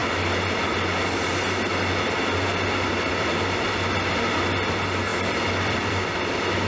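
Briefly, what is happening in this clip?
Open coal wagons of a long freight train rolling past, a loud steady rumble of steel wheels on the rails.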